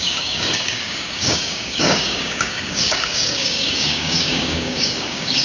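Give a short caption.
Small birds chirping over and over, each a short falling chirp.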